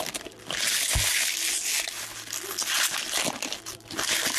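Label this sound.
foil wrapper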